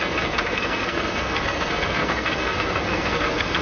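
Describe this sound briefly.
Traditional Nepali water mill (ghatta) running: a steady rushing of water with a rapid, continuous clatter from the turning millstone.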